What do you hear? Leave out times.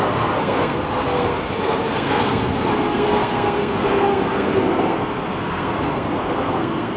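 Boeing 777-300ER's GE90 turbofan engines passing low and loud on final approach: a steady dense jet noise.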